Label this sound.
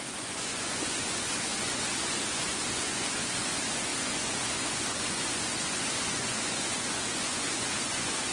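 waterfall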